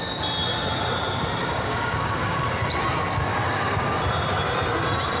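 Volleyball rally in a large hall: the ball is struck with a few sharp knocks, sneakers squeak on the sport court, and players and spectators keep up a steady, echoing murmur of voices.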